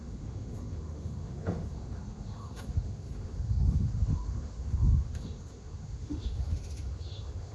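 Outdoor ambience: a small bird giving short high chirps several times over a low, uneven rumble that swells about halfway through, with a couple of faint sharp clicks.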